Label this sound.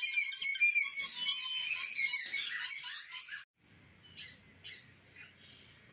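birds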